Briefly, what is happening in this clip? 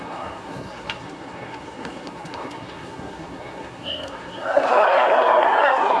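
Crowd cheering and yelling.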